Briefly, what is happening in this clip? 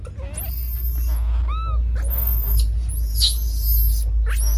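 Baby monkeys squealing in a run of short, high-pitched calls that rise and fall in pitch, over a low steady hum.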